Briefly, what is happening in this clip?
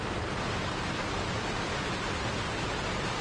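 Mountain stream rushing over rocks and small waterfalls: a steady rush of water.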